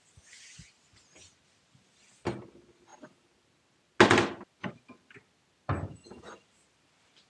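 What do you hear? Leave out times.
Ceramic bowls, a plastic lid and a wooden cupboard door being handled: scattered thunks and knocks.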